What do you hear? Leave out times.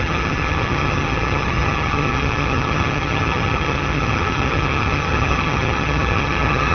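Helicopter in flight heard from inside its cabin: a steady engine whine over a low, pulsing rotor rumble and constant rushing noise.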